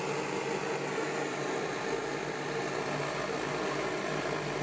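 Pre-war Hähnel No. 43 pressurised gasoline blowtorch burning with a steady hiss, its flame heating a soldering iron's copper block.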